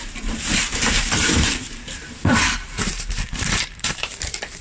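Clear plastic packaging crinkling and rustling as small merchandise is handled, with one sharp knock about halfway through.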